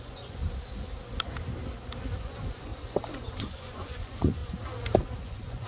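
Honeybee colony buzzing over an open hive, a steady hum, with a few short knocks scattered through.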